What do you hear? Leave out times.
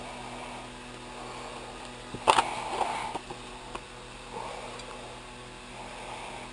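Packaged letter stickers in plastic sleeves rustling and knocking as they are handled and flipped through in a storage bin, over a steady electrical hum.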